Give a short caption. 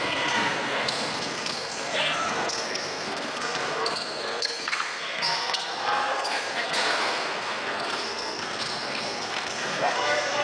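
Basketball gym din: balls bouncing on a hardwood floor, sneakers squeaking in short high chirps, and indistinct shouts from players, all echoing through a large hall.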